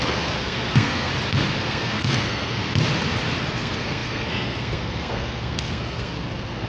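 A basketball bouncing on a concrete floor, four or so thumps in the first half at uneven intervals of about half a second to a second, over a steady background hiss and din.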